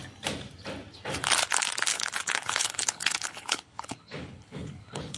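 Crinkling and crackling of a plastic snack packet being handled, a dense run of crackles through the middle, then scattered clicks thinning out.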